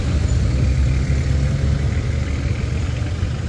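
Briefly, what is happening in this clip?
Street traffic.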